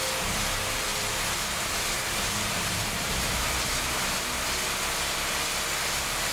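Jetstream RotoMag X22 rotary waterblasting tool running, its high-pressure water jets spraying with a loud, steady hiss over a low drone.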